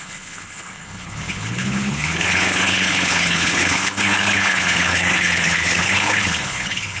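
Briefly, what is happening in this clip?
Engine of a tube-frame off-road buggy revving in repeated rising and falling swells as it crawls over a rough dirt trail.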